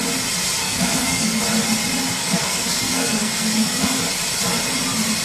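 1920 Baldwin steam locomotive hissing steam steadily, with a low pulsing hum that comes and goes beneath the hiss.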